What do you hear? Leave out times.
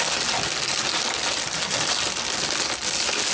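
Packaging being handled and crinkled while accessories are unwrapped: irregular crackling.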